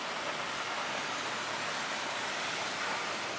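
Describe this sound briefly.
Heavy rain falling steadily, mixed with the distant, steady noise of an Airbus A330's jet engines as it taxis at low power.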